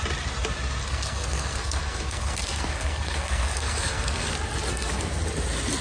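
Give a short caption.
Shallow creek trickling and splashing over a small cascade of rocks, a steady running-water sound.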